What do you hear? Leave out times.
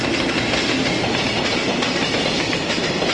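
A JR Freight container train of Koki flatcars rolling past close by, its steel wheels running on the rails in a loud, steady rolling noise with no letup.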